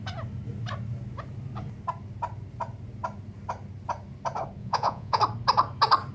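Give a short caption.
Chukar partridge calling.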